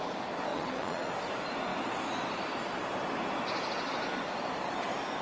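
Steady outdoor background noise, an even hiss and hum, with faint high bird chirps over it and a short bird trill about three and a half seconds in.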